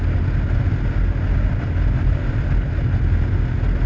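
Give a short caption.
Wind rushing over the microphone of an RPS Hawk 250 motorcycle cruising at road speed, with the engine running steadily beneath it.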